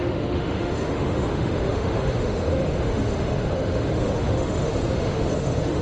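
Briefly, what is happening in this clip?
Steady jet noise from a Boeing 777-9's two General Electric GE9X turbofans in flight: an even, low rumble with no breaks.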